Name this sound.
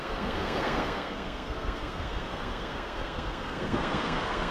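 ocean waves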